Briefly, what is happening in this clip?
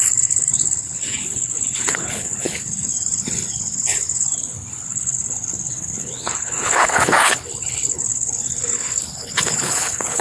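Steady high-pitched chirring of insects.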